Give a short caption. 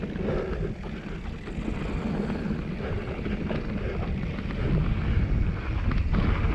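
Wind buffeting the microphone of a mountain bike's ride camera, over the rumble of knobby tyres rolling down a dirt trail, with scattered clicks and rattles from the bike over bumps.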